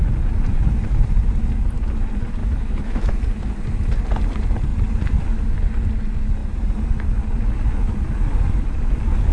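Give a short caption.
Steady low rumble with a few faint clicks: wind and motion noise on the microphone.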